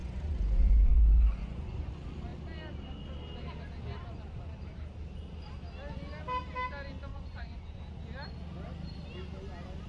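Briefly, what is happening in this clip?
A dhumal DJ sound rig sound-checking.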